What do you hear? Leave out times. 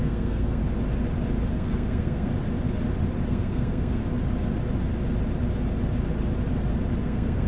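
Nissan Diesel UA city bus's diesel engine and road noise as heard inside the cabin: a steady low drone while the bus runs along at an even pace, with no gear changes, stops or other events.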